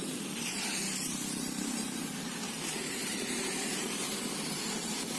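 Town street traffic heard from a rolling pedicab: small motorbike engines running nearby over a steady rush of road noise.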